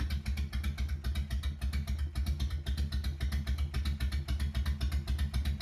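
Harley-Davidson FXR V-twin idling steadily with an even, rapid pulse. It is warming up from cold, running its stock carburettor and ignition through aftermarket exhaust pipes.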